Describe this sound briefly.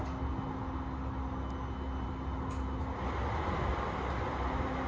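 E721-series electric train running at speed, heard from inside the carriage: steady rolling noise with a constant low hum.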